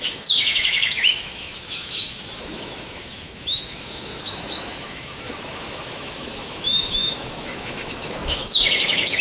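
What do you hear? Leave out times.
Tropical island field recording: a steady high-pitched insect buzz under scattered bird chirps.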